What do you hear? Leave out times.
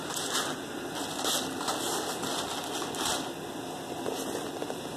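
Handling noise: irregular light clicks and rustles.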